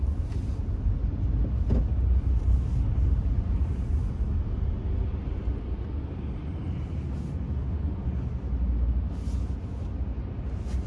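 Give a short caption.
Steady low road-and-engine rumble of a car driving through city streets, heard from inside the car.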